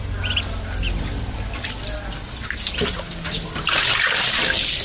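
Muscovy ducklings splashing in a shallow metal tray of water, with the loudest burst of splashing and flapping about three and a half seconds in. A few short, high peeps come earlier.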